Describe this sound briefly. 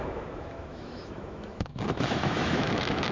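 Aerial fireworks shells bursting.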